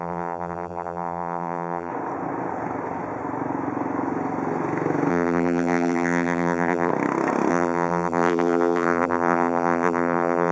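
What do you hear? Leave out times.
Steady outdoor road-traffic noise.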